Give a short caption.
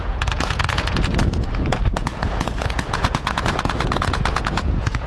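Sustained battle gunfire from WW2 reenactors' rifles and machine guns firing blanks: rapid, overlapping shots.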